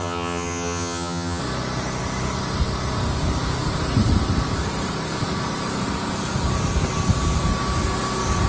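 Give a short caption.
Pressure washer engine running steadily under the hiss of a high-pressure spray wand washing a gas station canopy.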